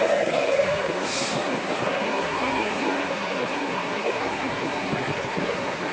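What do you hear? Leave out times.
NS electric passenger train running through the station, with a steady whine of several tones that slowly drops in pitch, and a few light clicks from the wheels.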